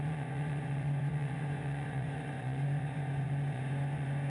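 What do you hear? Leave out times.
Suzuki Hayabusa's inline-four engine running steadily at cruising speed, with wind and road noise over the bike-mounted camera.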